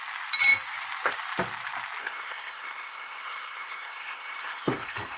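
Stir-fry of fish cake and aged kimchi sizzling steadily in a frying pan, with a few knocks and clicks of the spatula as it is stirred, one about half a second in and a pair near the end.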